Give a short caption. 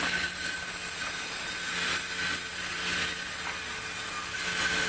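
Sawmill vertical band saw running with a steady whine while it cuts a large log.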